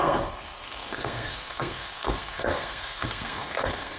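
Chopped onion, chilli, garlic and ginger sizzling in hot olive oil in a frying pan. A burst of louder sizzling just after the start dies away within about half a second, then a wooden spatula stirs, ticking against the pan about twice a second over a steady sizzle.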